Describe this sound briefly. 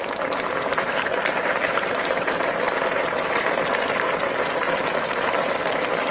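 Chicken broth at a rolling boil in an electric wok, a steady dense bubbling and crackling.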